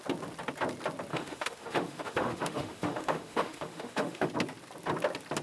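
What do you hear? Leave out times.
Marble-sized hail pounding on a vehicle's roof and windshield in a dense, steady clatter.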